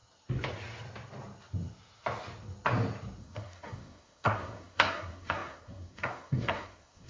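Kitchen knife chopping vegetables on a wooden cutting board: a dozen or so irregular knocks, coming faster in the second half.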